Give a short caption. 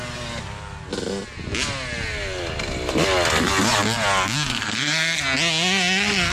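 Small youth dirt bike engines revving as several bikes ride past one after another, the pitch rising and falling with the throttle and gear changes.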